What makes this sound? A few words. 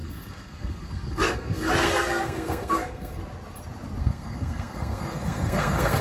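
steam locomotive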